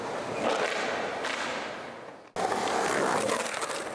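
Skateboard wheels rolling on concrete, a steady rumbling roll that fades and cuts off abruptly about two and a half seconds in, then starts again at full level, with the board riding along the brick coping near the end.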